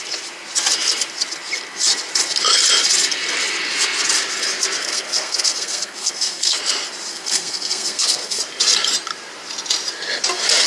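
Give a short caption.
Irregular small clicks and rubbing of a nitrile-gloved hand smearing a thin film of anti-seize around the inside of a metal axle housing.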